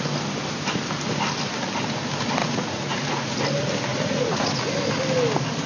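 Near-quiet outdoor air with a pigeon cooing, a repeated low phrase that rises and falls, starting about three and a half seconds in. Faint soft ticks of a trotting horse's hoofbeats on the arena surface run underneath.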